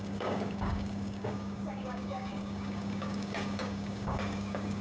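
Sea bass fillet and greens frying in a pan, a soft sizzle, with several sharp clicks of a metal spoon against the pan. A steady low hum runs underneath.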